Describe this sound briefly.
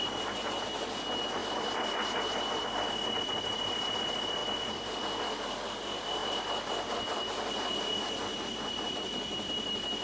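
High-velocity pet force dryer running steadily: a loud rush of air with a steady high-pitched whine through it, the air noise swelling now and then as the nozzle moves.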